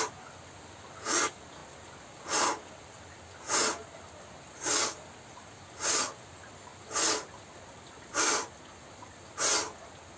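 Ten short, forceful exhalations, evenly spaced a little over a second apart, one with each repeat of a yoga movement.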